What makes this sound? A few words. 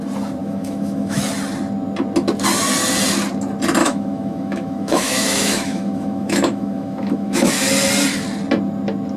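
CNC router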